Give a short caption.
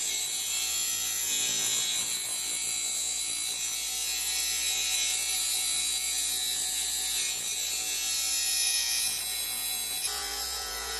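Porter-Cable bench grinder running with its wheel grinding the steel edge of a lawn mower blade, a steady gritty rasp over the motor's hum as the blade is sharpened.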